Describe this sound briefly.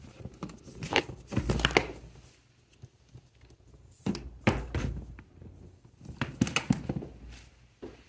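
Handling noise from a Louis Vuitton Monogram handbag being touched and moved: irregular rustling and scraping with many small clicks from its brass zipper and hardware.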